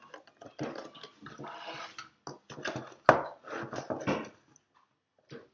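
Cardboard board-game box and its insert being handled: scraping, rustling and light knocks of card, with one sharp knock a little over three seconds in, then it goes mostly quiet.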